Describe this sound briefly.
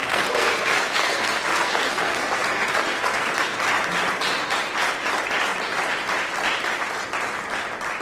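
Audience applauding.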